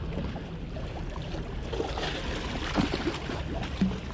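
Small waves washing and lapping over wet harbour breakwater rocks, over a steady low rumble, with a couple of short knocks about three and four seconds in.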